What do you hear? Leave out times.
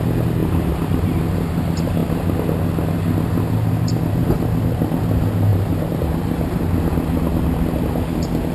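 A steady low drone of an engine running, with a few faint, scattered ticks.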